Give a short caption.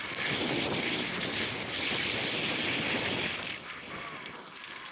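Mountain bike rolling over a dry dirt trail: continuous tyre noise with rattles, knocks and the ticking of the freewheel hub.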